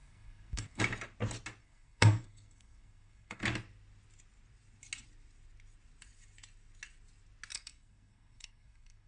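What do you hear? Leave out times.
Plastic Lego Duplo bricks clattering and clicking as they are handled, in bursts with short pauses between.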